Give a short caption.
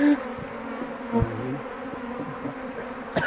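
Honeybees buzzing in a steady hum around an opened colony, with a few short clicks or knocks.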